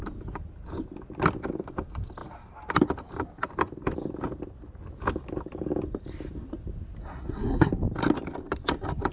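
Steel pipe wrench clinking and knocking against a furnace gas valve's pipe fitting and the plastic work table as it is set on the pipe, in a string of sharp irregular clicks over a low rumble.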